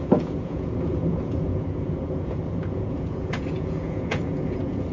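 Passenger train running, heard inside the carriage: a steady low rumble of the wheels on the rails. A sharp click about a third of a second in is the loudest thing, with two fainter ticks later.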